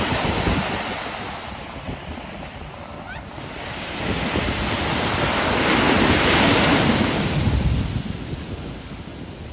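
Ocean surf breaking and washing up the sand, one surge swelling to its loudest about halfway through and then fading. Wind buffets the microphone, most at the start.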